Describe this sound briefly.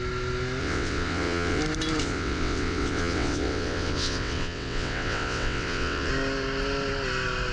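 Can-Am Maverick X3 side-by-side's turbocharged three-cylinder engine running under changing throttle, its pitch repeatedly rising and falling, with tyre and rolling noise, heard from on board.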